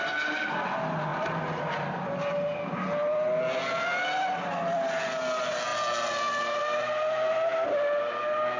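Toro Rosso STR1 Formula One car's Cosworth V10 running at high revs, a shrill multi-layered note whose pitch climbs and then drops about halfway through, with quick breaks near the end as it shifts gear.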